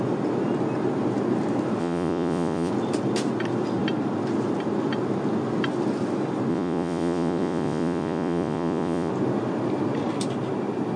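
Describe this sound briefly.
Steady roar of an airliner cabin in flight, an even rumbling hiss with no change in level. A few faint clicks of cutlery or crockery stand out here and there.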